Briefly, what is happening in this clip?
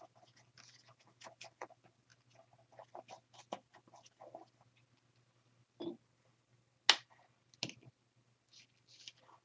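Paintbrush scrubbing paint onto a paper journal page: many faint, quick scratchy strokes.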